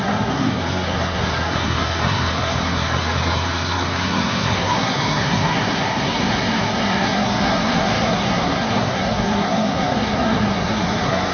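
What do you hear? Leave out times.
Sturmgeschütz assault gun's engine idling with a deep, heavy hum, its pitch rising and falling a few times as it is revved.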